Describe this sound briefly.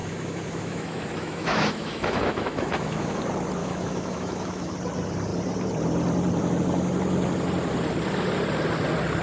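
Vehicle engine running with a steady hum while driving slowly through shallow floodwater, over a wash of water and tyre noise.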